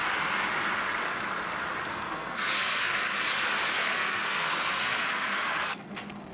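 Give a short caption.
Egg sheets frying on a hot flat-top griddle, sizzling steadily.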